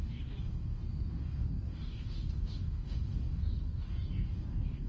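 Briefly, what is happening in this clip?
Birds chirping in short calls over a steady low outdoor rumble.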